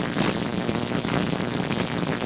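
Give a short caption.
High-voltage electric arc from a modified spark gap driven by a miniature Tesla stout bar circuit, discharging between carbon electrodes: a loud, continuous rapid crackling hiss.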